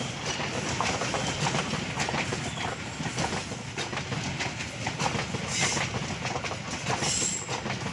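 Passenger coaches of an Indonesian (KAI) local train rolling past close by: a steady rumble of wheels on rail, with a rapid, uneven clatter as the wheels run over rail joints.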